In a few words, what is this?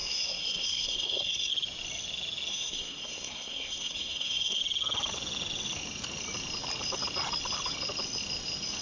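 wild boar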